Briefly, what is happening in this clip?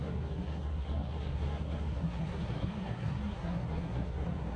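Komatsu PC5500 mining excavator's diesel engines running steadily under load as it digs and loads a haul truck, a loud, even low hum with mechanical noise over it.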